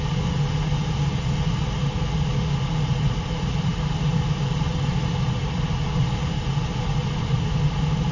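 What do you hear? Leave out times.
Waterfall rushing, a steady low rumble of falling water that never lets up.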